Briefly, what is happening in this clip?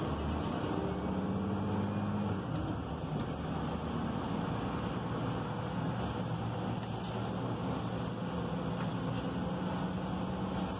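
Inside a moving Gillig Low Floor city bus: its Cummins ISL9 diesel engine and Voith automatic transmission running steadily, with road noise.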